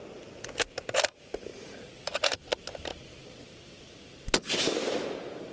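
Sig Cross bolt-action rifle in .308 Winchester: a run of quick metallic clicks from the bolt being worked about half a second in and again a second and a half later, then one suppressed rifle shot about four seconds in, ringing out and fading over about a second.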